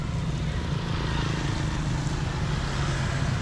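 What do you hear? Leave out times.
Street traffic ambience: a steady low rumble of road traffic.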